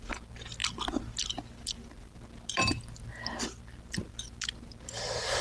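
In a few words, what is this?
eating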